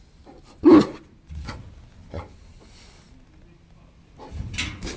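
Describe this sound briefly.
Alaskan Malamute barking.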